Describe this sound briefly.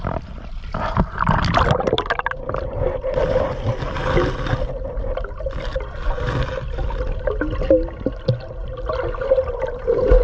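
Sea water splashing and sloshing around a camera at the water's surface as men wade chest-deep, with men's voices.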